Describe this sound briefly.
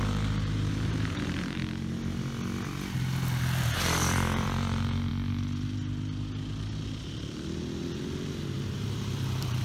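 Enduro motorcycles coming one after another along a gravel track, each engine revving up and down through the gears as it nears and passes.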